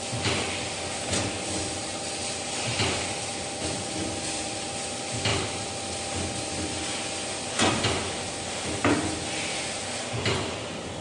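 Metal knocks and clanks as a long band saw blade is slid by hand along the guides of a saw blade sharpening machine, with two sharper knocks about seven and a half and eight and a half seconds in. A steady machine hum runs underneath.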